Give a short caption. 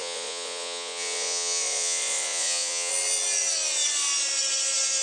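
Track saw running steadily as it cuts through a sheet of maple combination-core plywood along its guide rail.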